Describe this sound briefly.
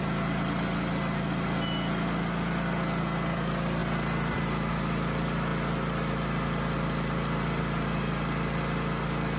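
Wood-Mizer LT15 band sawmill running steadily as it saws through a log, its motor holding an even pitch.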